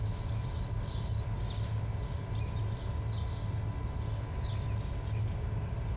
Klingenstr., Plagwitz, Leipzig, Germany - factury ventilation, hum
Ventilation drone from a building right next to the Plagwitz Wagenburg. Sound of a Siemens turbine factory, which, according to people of the laager, can be heard all over the area.
(Sony PCM D50, DPA4060)